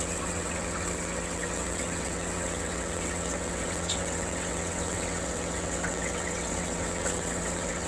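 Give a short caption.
Aquarium pump running steadily: a low hum of several steady tones under a faint watery hiss.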